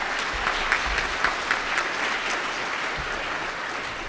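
Audience applauding after a talk: dense clapping that eases off slightly near the end.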